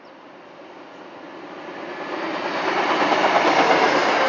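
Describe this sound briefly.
Amtrak passenger train with bi-level Superliner cars passing at speed.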